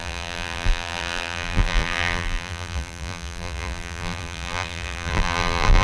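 Wind buffeting the microphone over lapping sea water while a spinning rod works a lure. About five and a half seconds in, a short, loud rush and clatter comes as the rod is swung up overhead for a cast.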